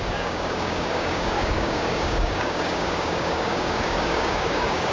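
Wind buffeting an outdoor microphone: a steady rushing noise with a low rumble that gusts about halfway through. Faint voices sit underneath.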